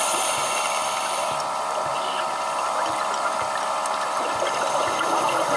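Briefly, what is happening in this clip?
Scuba diver breathing through a regulator underwater, heard through a camera housing.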